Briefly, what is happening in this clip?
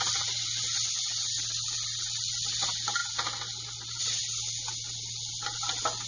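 Potatoes, peas and mushrooms sizzling in hot oil in a non-stick kadai while a spatula scrapes and scoops them out, knocking against the pan.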